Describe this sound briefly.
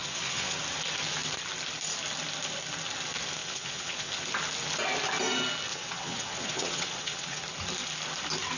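Pieces of edible gum (dink) deep-frying in hot ghee, sizzling and crackling with many small pops as they puff up. A metal spoon stirs and scrapes them around the aluminium pot.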